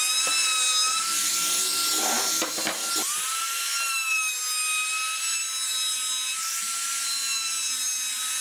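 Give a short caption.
Handheld trim router running at high speed with a steady high whine as it cuts along the edges of wooden boards.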